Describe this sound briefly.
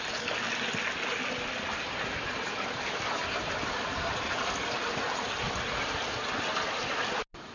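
Steady running water of a small stream flowing along a stone-lined channel.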